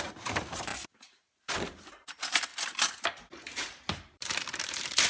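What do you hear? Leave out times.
Plastic cereal bag crinkling and crackling as it is handled.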